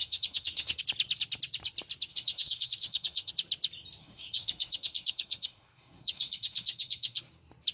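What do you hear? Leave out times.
Plain prinia giving its dry 'klik klik' call.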